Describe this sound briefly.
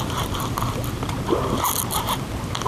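Baitcasting reel being cranked against the pull of a hooked striped bass, its gears giving a faint, irregular scraping whir with small clicks.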